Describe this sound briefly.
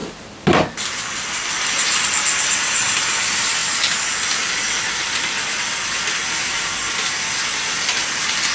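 Hornby OO-gauge 0-4-0 model tank locomotive running around an oval of track: a steady whirring hiss from its small electric motor and wheels on the rails.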